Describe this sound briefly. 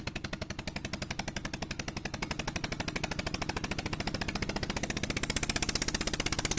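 1952 Wisconsin AHHD large single-cylinder, air-cooled gasoline engine running at low speed through a retrofitted muffler, driving a Devilbiss four-cylinder two-stage compressor pump, with a rapid, even knocking beat.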